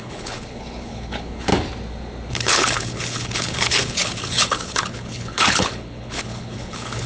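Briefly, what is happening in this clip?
Lumps of hardwood charcoal clinking and clattering against each other as they are piled onto a grill's ash bed.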